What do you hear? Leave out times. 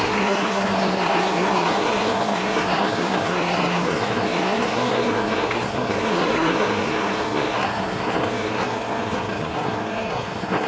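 Car engine heard from on board, accelerating through the gears: its pitch climbs, drops at each gear change, and climbs again, several times over.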